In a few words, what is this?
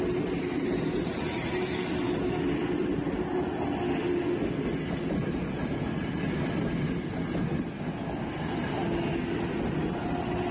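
train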